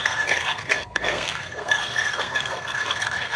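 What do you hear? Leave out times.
Stone pestle grinding garlic and salt with a little water in a stone mortar.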